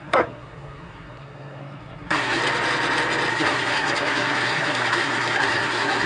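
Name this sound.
metal lathe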